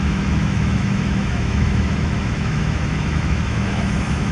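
Steady low mechanical drone with a hum running under it, like an engine running nearby.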